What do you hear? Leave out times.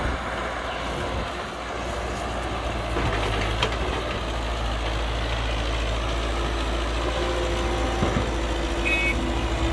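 Heavy diesel earthmoving machinery at work: a steady engine rumble.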